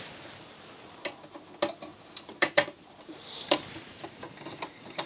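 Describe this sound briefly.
Irregular small clicks and taps of a screwdriver turning screws into a CD player's sheet-metal chassis, with light handling of the metal parts.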